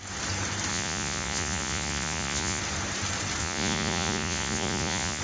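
Egg, tomato and onion frying in olive oil in a stainless steel pan: a steady sizzle, with a low steady hum beneath it.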